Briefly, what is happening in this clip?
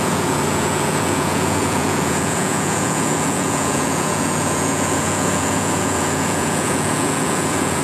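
Dynamic WT9 ultralight's engine and propeller running steadily in flight, heard from inside the cockpit, with a thin high whine on top.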